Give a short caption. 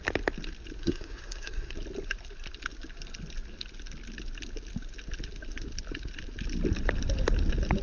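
Water heard with the microphone underwater: muffled sloshing and gurgling with scattered sharp clicks and knocks.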